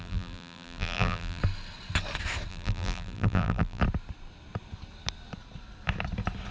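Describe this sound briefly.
Handling noise on the camera's microphone.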